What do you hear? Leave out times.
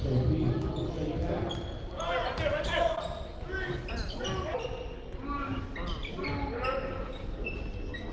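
A basketball bouncing on a hardwood gym floor during play, with many indistinct voices echoing in a large gymnasium.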